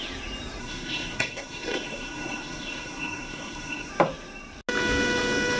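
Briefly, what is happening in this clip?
Birds chirping, with two sharp knocks.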